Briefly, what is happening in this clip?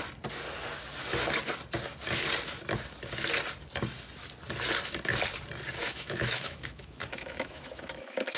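Crumbly 'tofu dregs' slime being pressed and squished by hand.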